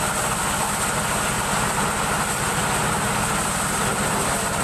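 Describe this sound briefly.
Motorised corn sheller running steadily while maize cobs are fed through it: a continuous engine drone mixed with the even rattle and hiss of the threshing machinery.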